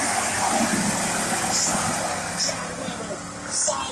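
Pack of hobby stock race cars' engines running on a dirt oval, passing close and then fading as the cars move away down the track.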